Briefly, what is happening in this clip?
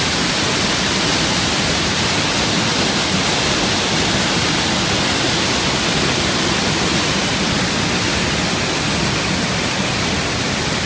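Waterfall: white water pouring over a rock ledge into a pool, making a steady, unbroken rush of water.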